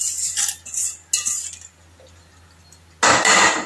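Roasted dal and spices being scraped off a metal plate into a steel mixer-grinder jar: a few short scraping and clinking sounds, then two louder knocks close together near the end.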